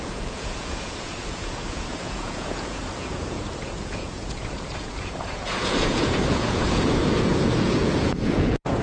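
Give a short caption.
Ocean surf breaking and washing up a sandy beach.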